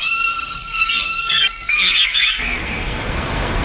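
A flock of large wild birds calling in flight, with repeated calls that rise and fall in pitch. About two and a half seconds in, the calls stop and a low, steady rumble of city traffic takes over.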